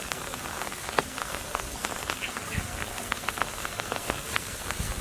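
Light rain pattering steadily on leaves and grass, a continuous hiss dotted with small drip ticks.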